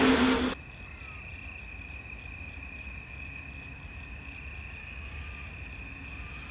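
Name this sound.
coal train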